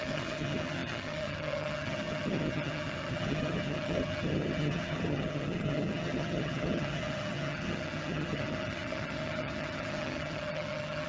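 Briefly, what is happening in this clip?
Isuzu 6.6L V8 turbo diesel of a GMC C4500 service truck running steadily with a constant high whine.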